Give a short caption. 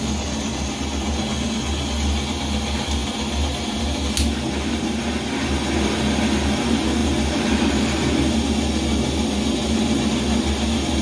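Coleman 533 dual-fuel pressurized stove burning with a steady rushing roar.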